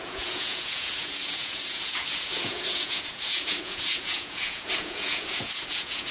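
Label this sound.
rubbing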